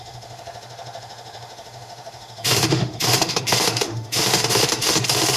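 Impact wrench hammering on the rusted drum hub nut of a Samsung top-load washing machine, breaking it loose. It starts about two and a half seconds in and runs in three bursts with short pauses, the last one the longest.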